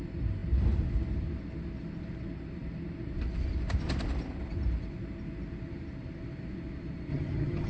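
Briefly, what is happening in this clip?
Cabin noise of a Boeing 787-8 airliner taxiing to its gate after landing.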